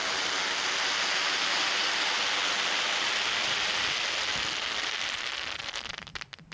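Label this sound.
firework shell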